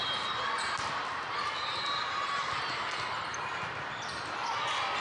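Busy tournament-hall ambience: a steady wash of background voices with volleyballs thudding and bouncing across many courts, and one sharp ball strike about a second in.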